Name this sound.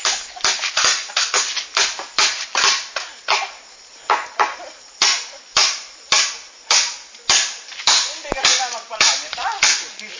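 knocking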